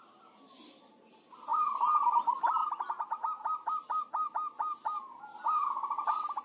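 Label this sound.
zebra dove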